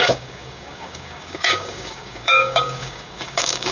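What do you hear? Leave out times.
A string of irregular clicks and clinks from small hard objects handled on a table, a few strikes leaving a brief ringing tone.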